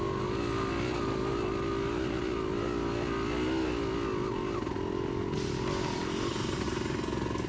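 Kawasaki KMX 125 dirt bike's two-stroke single-cylinder engine running under changing throttle while riding a trail, its pitch rising and falling. A steady hiss joins about five and a half seconds in.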